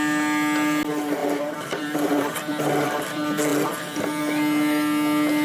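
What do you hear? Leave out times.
Hollow-chisel mortiser's electric motor running with a steady buzz while its square chisel is plunged into a wooden rail, with a few sharp knocks and short rasps of cutting as the chisel bites in.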